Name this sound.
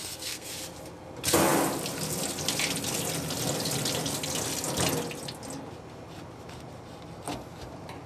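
water tap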